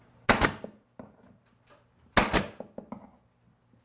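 Pneumatic nailer firing twice, about two seconds apart, each shot a sharp double snap, as it drives nails through crown molding into a wooden cabinet case.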